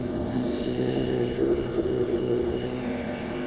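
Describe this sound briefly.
Electric vacuum pump switching on and running with a steady hum and hiss as it starts drawing the air out of a large plastic vacuum bag.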